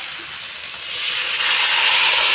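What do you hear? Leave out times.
Jackfruit and potato curry frying in a pan, sizzling steadily.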